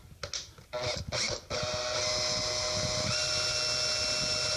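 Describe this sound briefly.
Handheld electric drill boring a hole through the thin plastic wall of a tool tray. A few short bursts come first.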